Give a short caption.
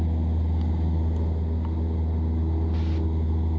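Cessna 172's piston engine and propeller droning steadily at climb power just after takeoff, heard from inside the cabin.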